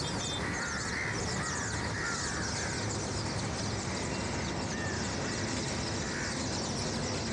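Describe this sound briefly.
Huge flock of starlings in a murmuration, a continuous dense chatter of many harsh calls overlapping at once.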